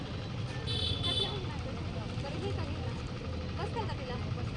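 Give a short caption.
Street traffic: a steady low engine drone.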